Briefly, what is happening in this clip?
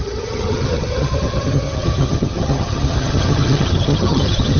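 Electric go-kart accelerating.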